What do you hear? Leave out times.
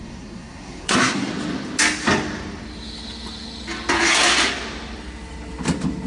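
C purlin roll forming machine running with a steady hum from its motor and hydraulic pump.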